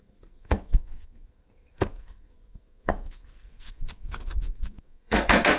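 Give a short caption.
Wood chisel struck in clusters of quick, sharp blows, chopping waste out of a housing groove in an oak board.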